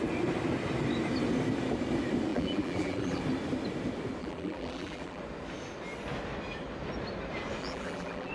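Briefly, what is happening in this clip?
HO-scale model electric trains running on the layout's track: a steady rattle of small wheels on rail under a faint motor whine that slowly shifts in pitch, with scattered clicks.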